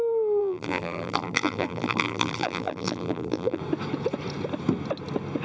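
A woman's voice giving one drawn-out 'whoo' that slides down in pitch over about a second. After it come scattered short vocal sounds and light clicks over the steady whir of the space station's cabin ventilation.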